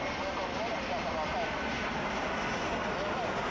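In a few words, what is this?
voices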